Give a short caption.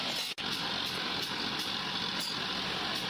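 Massey Ferguson 9500 tractor's diesel engine running steadily.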